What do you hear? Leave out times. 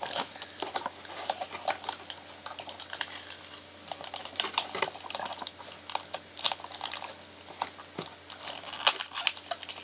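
Toy packaging being handled: irregular crinkling and small clicks of plastic and cardboard as a small plastic snowflake accessory is worked loose from the box.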